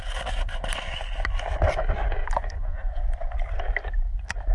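Water sound picked up by a submerged camera: a steady low rumble and watery hiss with scattered clicks and scrapes, and one sharp click about four and a half seconds in.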